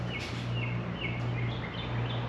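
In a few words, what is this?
bird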